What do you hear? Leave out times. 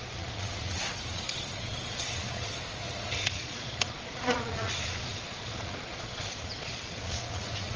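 Insects buzzing and trilling steadily, with a low buzz that comes and goes in short stretches, scattered light clicks and a few brief chirps.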